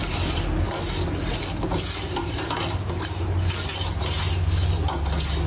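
A utensil stirring golden tapioca pearls in a stainless steel pot of boiling water, with repeated scraping and swishing strokes, over a steady low hum.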